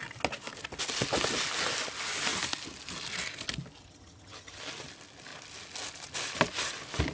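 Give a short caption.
Figure packaging being unwrapped by hand: scattered light clicks and handling noises.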